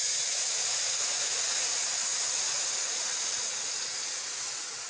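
Sugar syrup poured into semolina roasted in hot oil in a kadhai, setting off a loud hissing sizzle that starts at once and slowly fades.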